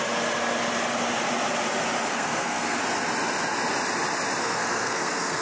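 Semi truck hauling a wind-turbine blade trailer as it moves past: a steady, even rush of engine and road noise, with a faint hum that fades about two seconds in.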